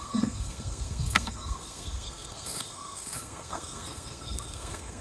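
Outdoor forest ambience: a bird repeats a short, clear note about every second and a half over a faint insect hiss. A single sharp click comes about a second in, with a few soft low thuds.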